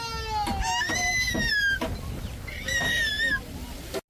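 A toddler whining and crying in three high, drawn-out cries, each falling slightly in pitch; the child is upset.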